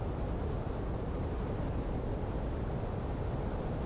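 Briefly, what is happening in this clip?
Steady road noise of a car driving along a paved road: tyre rumble and wind noise, with no change in pace.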